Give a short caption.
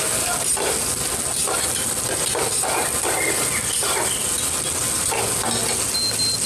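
Onions and potato pieces sizzling steadily in hot oil in a pressure-cooker pot, with a spatula stirring and scraping against the pot at intervals.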